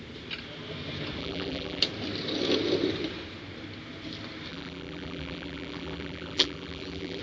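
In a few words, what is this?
background noise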